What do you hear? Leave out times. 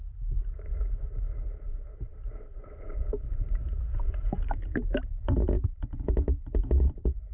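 Muffled sloshing and low rumble of shallow seawater heard through a camera held underwater, with scattered clicks and knocks.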